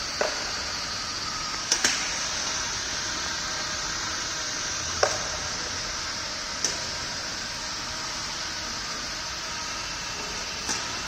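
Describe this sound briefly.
Small electric drive motors of a model trash-collecting robot boat running steadily with a faint whine as it moves slowly under automatic control, with a few sharp clicks scattered through.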